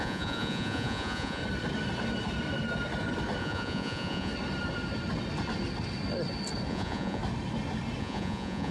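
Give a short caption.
Electric-locomotive-hauled passenger express passing close by.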